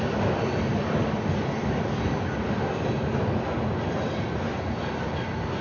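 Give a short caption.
Loaded centerbeam lumber flatcars of a freight train rolling past: steady rumble and rattle of steel wheels on the rails.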